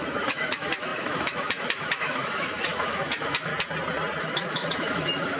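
A steady engine drone with a run of sharp taps over it, several in the first two seconds and three more, close together, a little past the middle.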